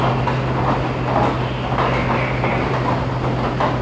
Woody House, 埔里鎮桃米里 - rain
Frog calls, rain
Zoom H2n MS+XY
Nantou County, Taiwan